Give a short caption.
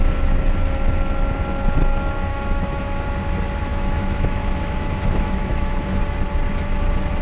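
Race car engine running at high revs under full throttle, heard from inside the cabin over a heavy low drone of wind and road noise.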